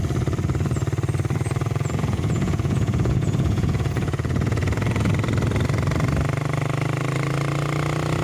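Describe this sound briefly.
Motorcycle engine running steadily under way.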